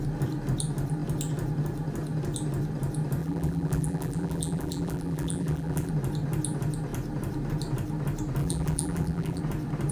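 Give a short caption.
Electric domestic sewing machine running steadily at an even speed, its motor humming and the needle ticking rapidly as it punches stitches through a paper practice sheet.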